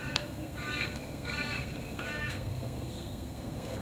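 A bird calling faintly four times in a row, about two-thirds of a second apart, with one light tap just before the second call.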